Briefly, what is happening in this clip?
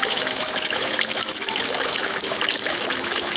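Water from a bamboo spout pouring steadily into a full stone basin, a continuous splashing trickle.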